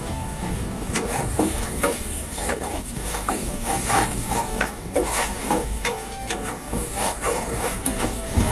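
Spices for a curry masala sizzling in a hot pan while a spoon stirs them, with many irregular clicks of the spoon against the pan.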